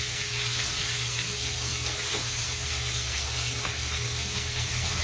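Hot oil sizzling steadily in a skillet where a whole red snapper is frying.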